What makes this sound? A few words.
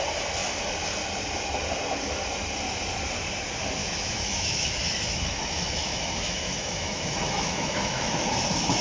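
freight train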